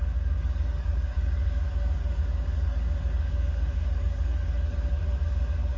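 Off-road rig's engine idling close by: a loud, steady low rumble with a faint steady hum above it.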